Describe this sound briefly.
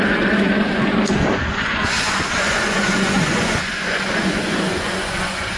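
Mountain bike being ridden along a trail: wind rushing over the microphone and the tyres rumbling, with scattered knocks from bumps.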